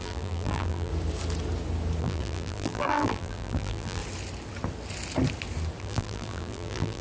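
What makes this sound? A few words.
rooster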